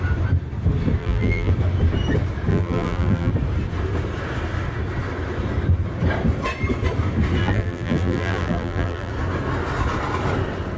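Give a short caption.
Coal train's aluminium gondola cars rolling past at close range: a steady low rumble of wheels on rail, with wheels clacking over rail joints and occasional brief wheel squeals.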